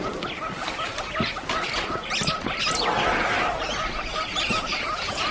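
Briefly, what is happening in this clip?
Birds chirping outdoors: one call repeated quickly and steadily throughout at the same pitch.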